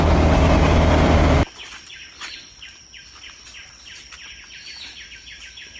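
Wind and road rush from a moving vehicle, cut off abruptly about one and a half seconds in. Then quiet tropical jungle: a bird gives a fast run of short falling chirps, about five a second, over a steady high thin whine.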